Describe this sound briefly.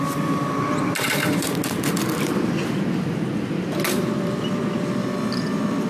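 Level-crossing barrier booms lowering.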